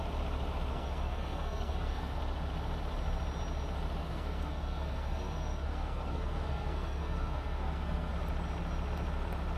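Heavy truck's diesel engine running steadily at low revs, a loud, even low rumble.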